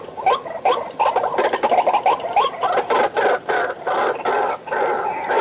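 White-breasted waterhen calling: a run of short repeated notes, two to three a second, coming faster and running together into a continuous chatter near the end.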